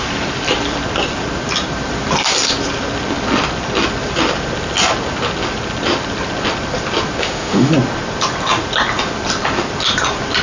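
Close-miked chewing and biting of loaded tortilla chips (nachos), with scattered sharp crunches, the loudest about two and four and a half seconds in.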